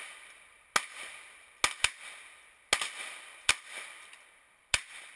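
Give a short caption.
Gunfire.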